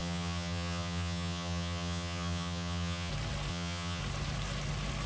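Lamb strips and shallot frying in tapenade in a pot: a steady sizzling hiss over a steady low hum.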